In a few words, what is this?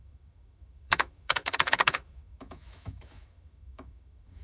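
label printer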